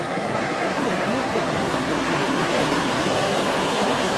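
Ocean surf breaking on a sandy beach, a steady wash of noise.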